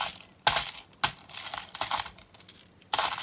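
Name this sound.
plastic beads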